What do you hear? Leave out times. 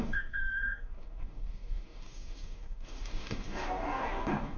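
Cordless phone handset beeping as the call is ended.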